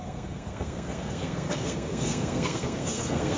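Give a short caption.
Narrow-gauge steam train passing a level crossing.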